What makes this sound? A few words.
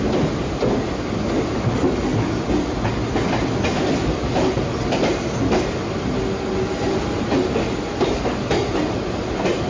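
train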